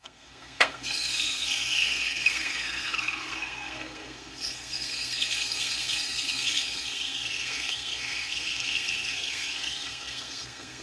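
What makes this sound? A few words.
metal lathe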